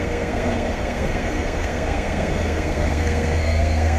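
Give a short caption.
Excavator engine running steadily, its drone rising and falling as it works.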